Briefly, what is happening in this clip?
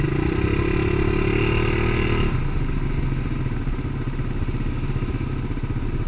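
ATV engine idling steadily.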